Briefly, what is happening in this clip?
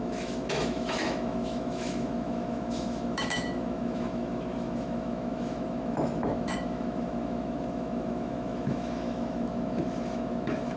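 Wooden spoon knocking and scraping against a sieve and the bowls as melted marshmallow mixture is strained and pushed through the mesh. The clicks and knocks are irregular.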